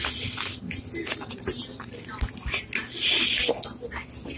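A person chewing food close to the microphone: small wet mouth clicks and smacks, with one sharp click about two and a half seconds in.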